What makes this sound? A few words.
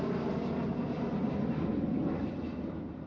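jet aircraft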